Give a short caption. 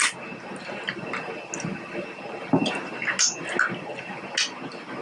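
Close-up eating sounds of king crab meat: short wet mouth smacks and chewing.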